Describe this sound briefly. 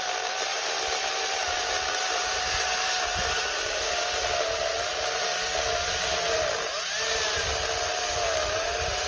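Makita cordless battery chainsaw cutting a round off a log. Its electric motor whines steadily, the pitch wavering a little under load as the chain cuts the wood.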